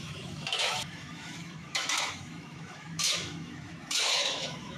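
Metal spatula scraping and stirring potato pieces frying in spice paste in a large metal pot, a scrape roughly once a second, over a steady low hum.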